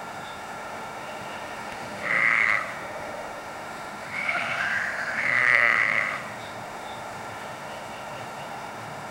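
Sheep bleating: one short bleat about two seconds in, then a longer, louder bleat in two parts a couple of seconds later.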